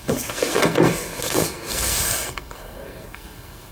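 Plastic top cover of a Janome Memory Craft 9400 sewing machine being lifted open on its hinge: a few clicks and handling knocks, the loudest a sharp knock about a second in, followed by a soft rustle.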